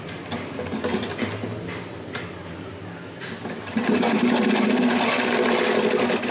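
ARUN sewing machine stitching in one short run of about three seconds, starting about halfway through, with a rapid even rhythm of needle strokes. A few light clicks come before it starts.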